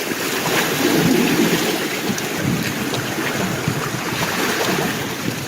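Small sea waves washing and lapping against shoreline rocks, a steady rush of water that swells and eases.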